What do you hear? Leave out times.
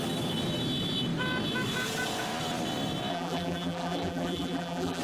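Many motorcycle engines idling and revving at once in a large crowd of bikes, among voices.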